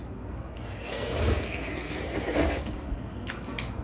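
Ramen noodles slurped from chopsticks: a long noisy slurp starting about a second in and lasting about two seconds, followed by a few light clicks near the end.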